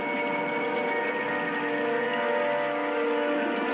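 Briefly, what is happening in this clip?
Tense drama soundtrack: sustained drone tones over a steady noise bed.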